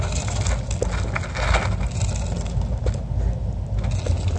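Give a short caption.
A small pet burrowing through wood-shaving and paper bedding.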